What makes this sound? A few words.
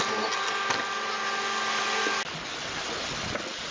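mortiser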